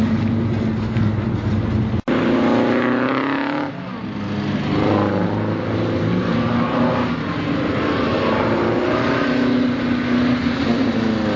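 Pre-war car engine running and revved up and down repeatedly as the car manoeuvres, with the sound cut off for an instant about one and a half seconds in.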